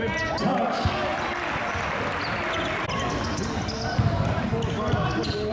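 Live basketball game sound in a gym: several voices shouting and talking, with a ball bouncing on the hardwood. The crowd noise swells briefly about one and a half seconds in.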